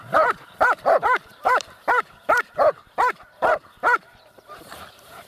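German shepherd dogs barking for a toy: about a dozen short barks in quick succession, stopping about four seconds in.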